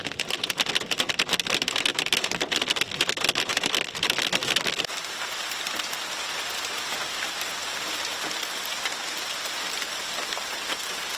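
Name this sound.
hail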